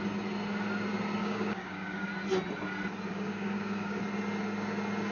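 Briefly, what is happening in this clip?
Electric micro loader running under load: a steady electric motor hum with a whine above it, cutting out and changing pitch several times as the machine drives and works its boom. A few brief clunks come in between.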